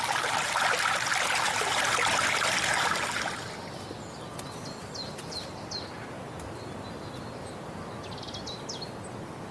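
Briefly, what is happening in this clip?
Shallow stream running over stones, a steady rush of water.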